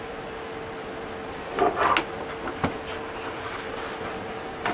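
A few soft clicks and knocks as a tablet is handled and turned on a desk: a short cluster about two seconds in, then single clicks near three seconds and near the end, over a steady faint hum.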